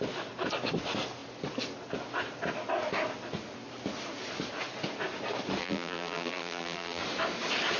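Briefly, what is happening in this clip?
Malamute puppy panting close up, a quick, uneven run of short breaths.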